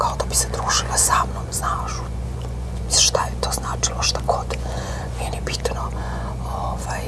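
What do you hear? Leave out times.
Two women whispering to each other in hushed, hissy bursts, over a steady low electrical hum.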